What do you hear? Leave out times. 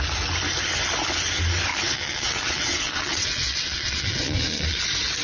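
Kitchen tap running into a bowl of soaked dried aubergine slices, with a hand swishing the pieces through the water to rinse them; a few small splashes sound over the steady flow.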